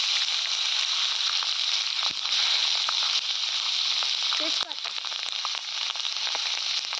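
Cumin and green chillies frying in hot oil in a kadai: a steady sizzle with scattered crackles.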